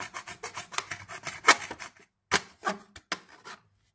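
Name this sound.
knife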